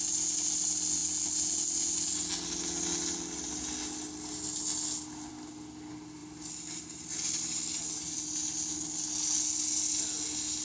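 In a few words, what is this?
hose spray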